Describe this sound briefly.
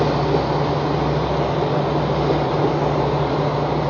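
Kiha 40-series diesel railcar train running through the station yard: a steady low engine hum and rumble that slowly fades as the train moves away.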